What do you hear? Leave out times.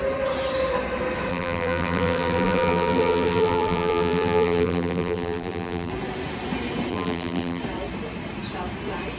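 SBB passenger train rolling along an underground station platform, a dense steady rumble with a hum.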